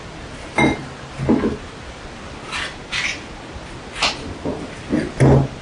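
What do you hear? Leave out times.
About ten soft clicks, taps and rubs of hands working strawberries over the cake.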